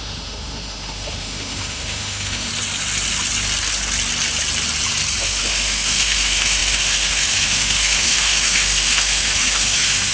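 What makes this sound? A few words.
waterfall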